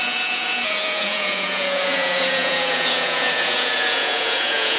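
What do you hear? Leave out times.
Cordless drill driver driving a screw into a shiplap board: two short bursts.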